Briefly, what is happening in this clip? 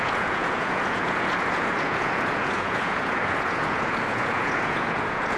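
Concert audience applauding steadily.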